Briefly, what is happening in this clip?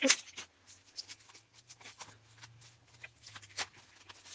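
Cellophane shrink-wrap being peeled and torn off CD album boxes by hand: irregular crinkling and crackling with sharp clicks and scratches, coming in bursts with short pauses between.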